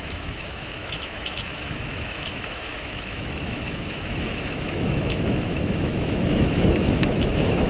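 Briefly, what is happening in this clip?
Wind rushing over the camera microphone with the mountain bike's tyres rolling on a dirt trail.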